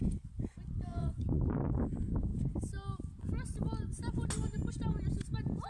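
Young voices talking and calling out indistinctly, over a steady low rumble.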